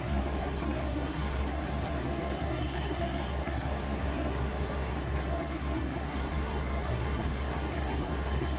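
KiHa 40 diesel railcar's engine idling steadily as it stands at the platform, a constant low hum.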